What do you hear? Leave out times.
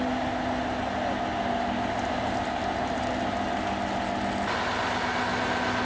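Truck-mounted mobile crane's diesel engine running steadily while it hoists a load.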